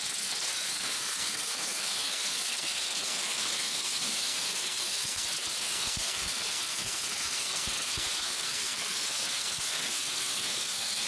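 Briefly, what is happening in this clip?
Sandblaster blasting marble: a steady, loud, high hiss of compressed air and abrasive grit.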